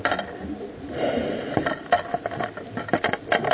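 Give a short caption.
Scuba diver breathing through a regulator underwater.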